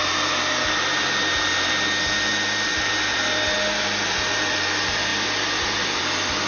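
Hoover C2401 backpack vacuum cleaner running steadily: a high motor whine over the rush of suction as its bare-floor tool picks up loose grit from a tile floor.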